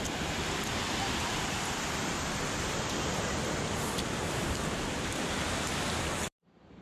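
Steady rushing noise of surf at the beach's edge. It cuts off abruptly near the end and fades back in.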